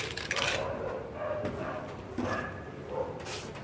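A hand float scraping fine cement mortar across a concrete ceiling, spreading the thin first coat of a fine plaster finish. The scrape is loudest in the first second, followed by softer, irregular scrapes and taps.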